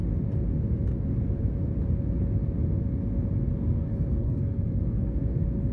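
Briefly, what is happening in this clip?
Steady engine roar of an Airbus A320 climbing after takeoff, heard inside the cabin from a seat over the wing.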